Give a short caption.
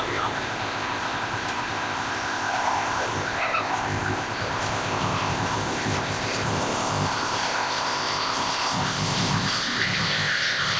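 Car engine revving and dropping repeatedly as the car is driven hard through a gymkhana course, with tyres skidding.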